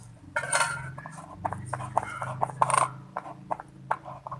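Slime being squeezed and worked by hand: irregular small wet clicks and crackles, with louder rustling squelches about a second in and again about three seconds in.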